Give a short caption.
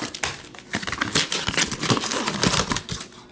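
Cellophane shrink wrap crinkling and tearing as it is stripped off sealed trading-card boxes, together with the rustle of plastic-wrapped packs, in long stretches broken by short pauses.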